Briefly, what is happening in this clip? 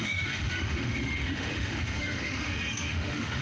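Double-stack intermodal freight train's well cars rolling past: a steady rumble of steel wheels on the rails, with short high-pitched squeals from the wheels scattered through it.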